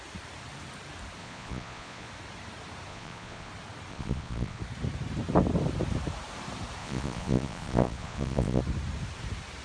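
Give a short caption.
Wind gusting over a phone microphone that is being carried about, with low rumbling buffets in three spells and rustling handling noise, plus a few sharp clicks in the later part.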